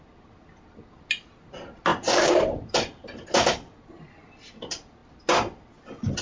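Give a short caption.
An orange clamp being worked and tightened down on a wooden handscrew clamp and plywood base: scattered sharp clicks and knocks of clamp parts on wood.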